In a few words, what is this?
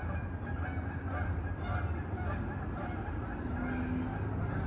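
goose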